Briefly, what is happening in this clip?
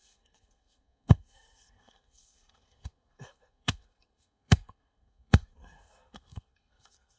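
Mattock blade chopping into rooty forest soil.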